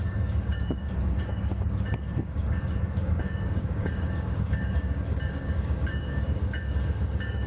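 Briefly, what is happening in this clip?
A Metra F40PH diesel commuter locomotive running past with its train.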